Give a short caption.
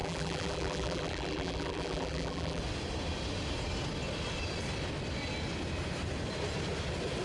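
Freight cars (covered hoppers, tank cars and an autorack) rolling past close by. Their steel wheels make a steady rumble and clatter on the rails.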